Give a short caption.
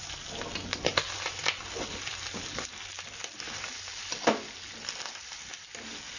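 Pork pieces frying in oil in a nonstick pan, sizzling steadily, with the liquid cooked off and the meat browning. They are stirred and turned with a metal spatula so they don't burn on the bottom.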